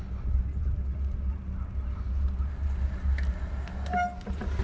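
A short, single horn toot about three and a half seconds in, over a steady low rumble.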